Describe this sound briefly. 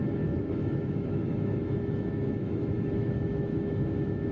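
Jet airliner engines heard from inside the cabin.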